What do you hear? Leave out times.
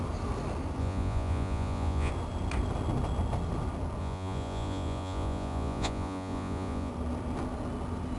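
Steady low rumble of a moving passenger train heard from inside the carriage, with two sharp clicks.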